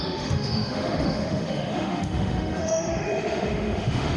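Basketball game sounds in a large echoing sports hall: a basketball bouncing on the wooden court and short, high squeaks of sneakers on the floor.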